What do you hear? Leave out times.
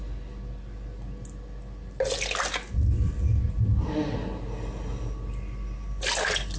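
A metal ladle dipping into the whey in a steel pot of fresh yogurt cheese and lifting it out.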